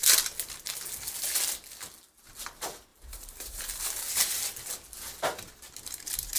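A trading-card pack's foil wrapper being torn open and crinkled by hand, in a string of irregular crackles, then the cards inside being handled and set down.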